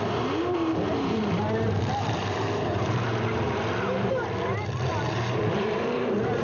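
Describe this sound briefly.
Several full-size demolition derby cars' engines revving hard through short open exhaust stacks, their pitches rising and falling over one another without a break.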